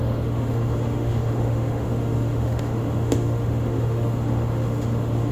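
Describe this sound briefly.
Eating at the table: a metal fork and spoon clink sharply against the plate a few times while she chews a mouthful of spaghetti, over a steady low hum.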